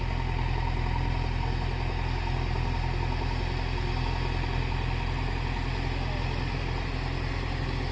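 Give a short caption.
JCB 3DX backhoe loader's diesel engine running close by under digging load.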